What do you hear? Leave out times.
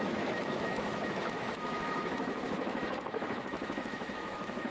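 Firefighting helicopter flying with a water bucket slung beneath it: a steady rapid rotor chop.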